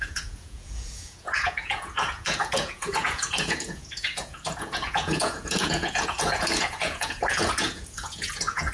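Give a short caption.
A paintbrush being swished and knocked about in a cup of rinse water.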